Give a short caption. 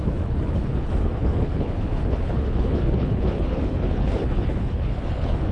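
Steady rush of wind on the microphone mixed with the road noise of a car driving.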